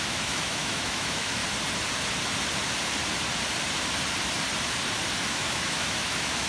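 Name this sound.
dam spillway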